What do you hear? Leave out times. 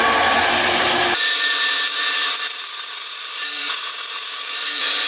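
Band saw cutting through a brass tube.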